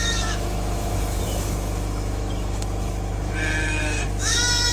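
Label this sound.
sheep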